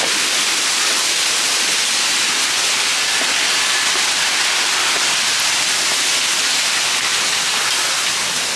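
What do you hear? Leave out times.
Steady rain falling on trees and stone paving, an even hiss with a few sharp drops ticking close by.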